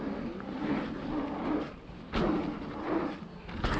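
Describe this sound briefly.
Mountain bike rolling fast down a rough dirt trail: knobby tyres running over dirt and rock, the bike rattling, with several sharp knocks as it hits bumps.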